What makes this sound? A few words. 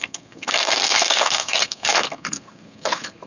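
foil wrapper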